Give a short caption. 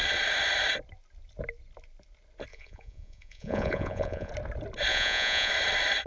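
A diver's breathing regulator underwater.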